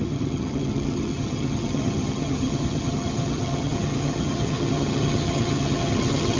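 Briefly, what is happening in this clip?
Diesel freight locomotive working hard under load as it approaches, its engine growing steadily louder.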